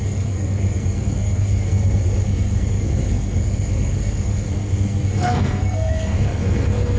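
Lift car arriving at the landing: a steady low mechanical rumble from the lift, a short knock with a brief tone about five and a half seconds in, then a brief hiss near the end as the stainless-steel landing doors slide open.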